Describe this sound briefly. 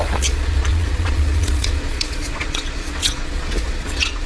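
A person chewing a mouthful of rice and greens eaten by hand, with many small wet mouth clicks scattered throughout, over a steady low hum.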